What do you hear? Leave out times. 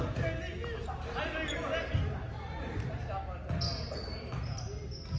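Volleyball rally in a large gym: the ball is struck and bounces on the hardwood floor in a series of short thuds.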